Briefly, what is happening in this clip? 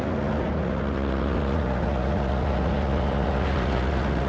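Paramotor engine and propeller running steadily in flight.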